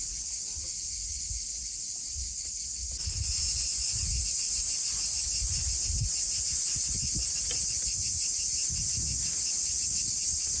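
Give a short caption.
Steady, high-pitched chorus of insects chirring without a break, with short low rumbles now and then underneath.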